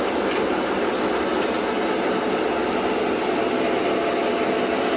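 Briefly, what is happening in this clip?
LeBlond gap-bed engine lathe running under power: a steady mechanical drone from the motor and headstock gearing, with a few faint ticks.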